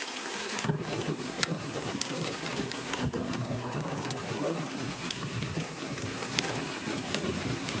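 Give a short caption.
Thunderstorm: rain falling steadily.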